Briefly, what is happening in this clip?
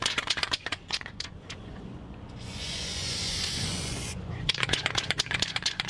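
Aerosol can of heat-resistant black paint spraying in many short hissing bursts.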